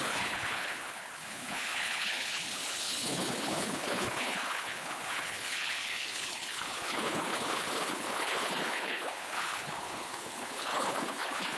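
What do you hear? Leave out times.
Shallow waves surging up and washing back over a beach of small rounded pebbles.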